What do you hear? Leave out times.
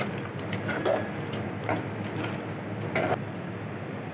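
A metal spoon stirring thick dal in a pressure cooker pot, scraping and knocking against the pot's sides a handful of times, over a faint steady hum.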